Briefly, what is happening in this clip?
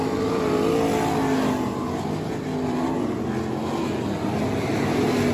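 Several winged 360 sprint cars' V8 engines running laps together on a dirt oval. Their pitch rises and falls continuously as the cars go through the turns and down the straights.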